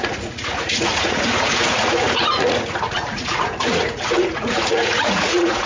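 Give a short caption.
Water poured from a metal bowl splashing over a wet puppy into an aluminium basin, in several pours, with the puppy giving short cries between them.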